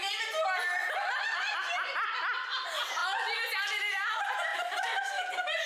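A group of women laughing and chattering over one another, with no break in the voices.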